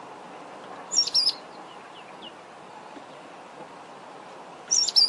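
Mousebird calling: two short, high double-note calls about four seconds apart, each a quick pair of sharp notes, with a few faint softer chirps between them.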